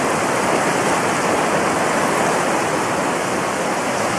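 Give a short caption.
Swollen River Calder in flood, a steady loud rush of churning brown water surging through and against a stone bridge.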